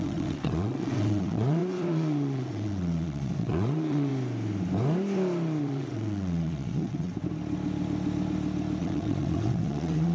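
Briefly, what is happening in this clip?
2014 SRT Viper GTS's 8.4-litre V10 free-revving through its side-exit exhausts. It gives quick throttle blips in groups of three or four, each one rising and falling back, and settles to a steady idle between groups.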